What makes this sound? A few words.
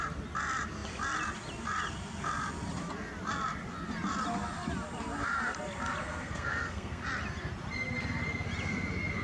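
crow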